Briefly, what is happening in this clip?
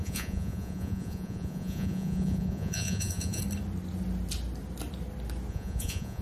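Close-up eating sounds of a seafood boil: wet lip smacks and slurps on saucy shrimp and mussels.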